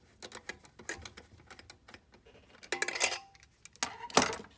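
Small metallic clicks and clinks of a quarter-inch nut driver working a screw into the metal frame of a slide projector's focus motor mount. Two louder metal clatters come a little past the middle and again near the end.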